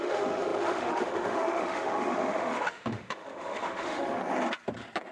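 Skateboard wheels rolling, with sharp clacks of the board about two and a half seconds in and again near the end.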